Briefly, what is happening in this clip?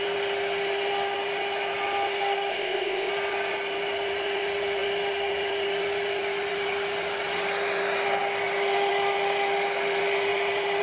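Blue Elephant CNC router's spindle carving a wooden door panel, running at a steady high whine with the hiss of the bit cutting wood over it.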